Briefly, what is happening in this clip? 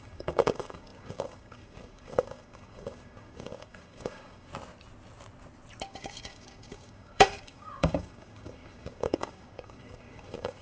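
Biting into the rim of an unglazed terracotta clay pot and chewing the pieces, close to a lapel microphone.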